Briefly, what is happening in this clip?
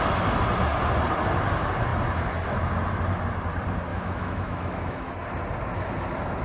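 Amtrak Acela Express high-speed electric train running away down the track after passing, its rolling rumble fading steadily as it recedes.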